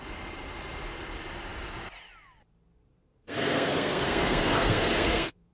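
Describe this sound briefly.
Dyson cordless stick vacuum running with a steady high whine. It is heard in a string of short clips that cut off abruptly, with brief silences between them.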